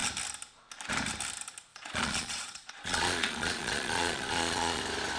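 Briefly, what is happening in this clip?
Mini moto's small chainsaw-type engine being pull-started.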